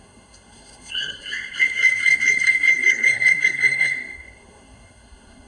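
A songbird singing a rapid trill of evenly repeated rising whistled notes, about six a second, lasting about three seconds before stopping.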